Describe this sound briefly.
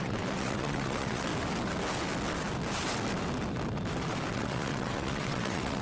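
Wind buffeting the microphone on a motorcycle riding at road speed, a loud, steady rush with the bike's engine and road noise underneath.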